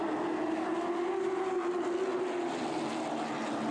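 A pack of Super Truck racing pickups running hard on a short oval as the green flag flies, several engines together. The main engine note rises a little in pitch and then falls away in the second half.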